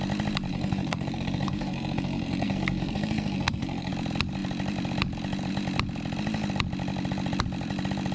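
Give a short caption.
Husqvarna 550 XP Mark II two-stroke chainsaw running at a steady engine speed.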